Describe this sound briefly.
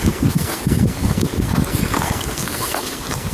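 Footsteps through heather, with irregular low thumps and rustling as the hand-held camera bumps along on the walk.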